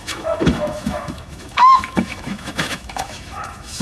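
A dog giving one short, sharp bark about two seconds in, the loudest sound, with softer whimpering and small scuffing noises around it.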